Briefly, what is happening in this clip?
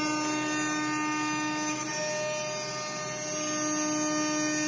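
Small CNC engraving router's spindle running with a steady whine as its cutter engraves an aluminium die plate.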